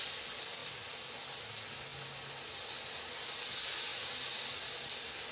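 Cricket chirping, a steady high trill that pulses rapidly and evenly, with a few faint clicks.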